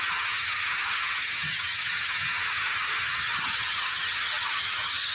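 Steady hiss of light rain falling on trees and bushes, with faint low thumps in the middle and a brief higher sound near the end.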